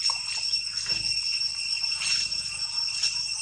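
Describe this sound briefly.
A steady, high-pitched insect chorus in forest undergrowth: several shrill tones held without a break, with faint rustles and ticks scattered through it.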